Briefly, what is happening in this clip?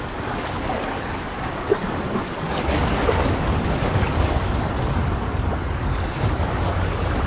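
Wind blowing on the microphone: a steady rushing noise with a low rumble that comes and goes in gusts.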